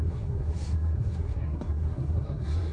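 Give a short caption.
Steady low road and engine rumble heard from inside a moving car's cabin, with faint voices now and then.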